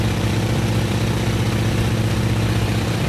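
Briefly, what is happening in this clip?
Float plane's engine and propeller droning steadily in cruise flight, heard from inside the cabin.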